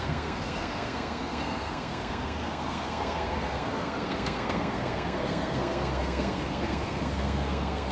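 Steady road traffic noise: a continuous wash of passing vehicles with a low engine rumble that grows stronger in the last couple of seconds.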